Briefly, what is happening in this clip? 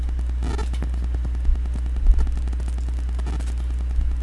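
A steady low hum, with a few soft clicks and knocks from typing on a computer keyboard and clicking a mouse.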